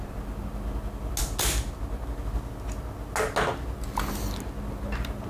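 Spring-loaded desoldering pump (solder sucker) snapping as it fires to suck molten solder off a relay's pins: three sharp snaps about two seconds apart, the loudest about one and a half seconds in.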